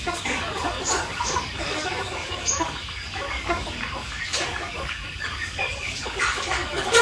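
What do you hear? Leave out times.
A flock of chickens, hens and roosters, clucking and calling while they peck and forage.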